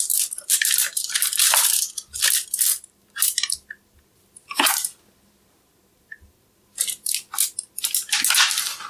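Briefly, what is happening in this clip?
Clothes rustling and plastic hangers scraping and clacking as shirts on hangers are pushed along a closet rail and pulled out, in a string of short, irregular bursts.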